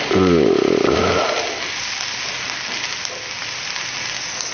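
Onions, bay leaves and spice seasoning sizzling in hot coconut oil in a frying pan, as a steady hiss with scattered clicks from a wooden spatula stirring. A short wordless vocal sound comes about half a second in.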